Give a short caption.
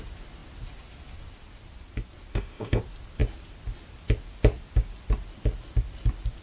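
Small ink stamps tapped against an ink pad and pressed onto paper on a tabletop.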